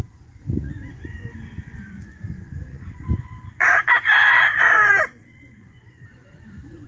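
Cowan Roundhead gamecock crowing once, near the middle: a short opening burst, then one long call about a second and a half long that slides down in pitch at its end.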